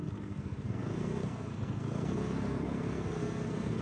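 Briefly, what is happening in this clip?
Motorcycle engine running while riding, with tyre and road noise.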